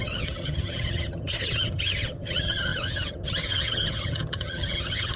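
Electric motor and geared drivetrain of a small RC rock crawler whining in about five throttle bursts, its pitch rising and falling within each, as it climbs under load.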